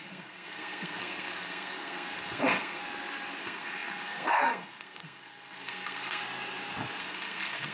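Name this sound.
dog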